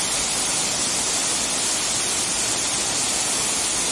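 A small waterfall pouring over rocks into a pool: a steady, even rush of falling water.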